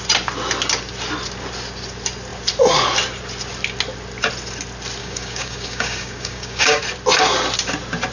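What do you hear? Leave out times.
Scattered metallic clinks and knocks as a loosened starter motor is worked by hand against the surrounding engine and frame parts.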